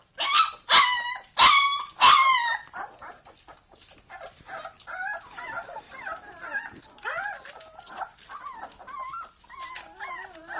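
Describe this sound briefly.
Three-week-old Fila Brasileiro puppies whining and yelping in high, wavering cries.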